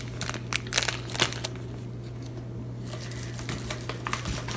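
Clear plastic bags of wax melts crinkling as they are handled. The crackles come quickly over the first second and a half, then there is fainter rustling near the end.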